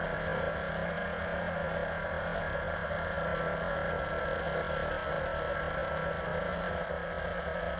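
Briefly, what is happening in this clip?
Blade 350 QX quadcopter's motors and propellers running in flight: a steady whine that holds nearly one pitch, over a low buzz.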